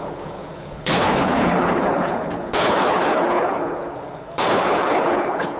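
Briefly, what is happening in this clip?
Shotgun blasts in an indoor shooting range, a Stevens pump-action shotgun among them.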